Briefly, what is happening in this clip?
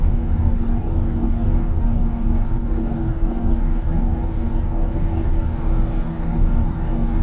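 Interior sound of a JR 117-series electric train running at speed: a steady low rumble from the running gear with a steady hum over it.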